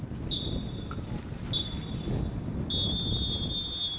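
Referee's whistle blown three times, two shorter blasts and then a long one: the full-time signal ending the football match. Wind buffets the microphone underneath.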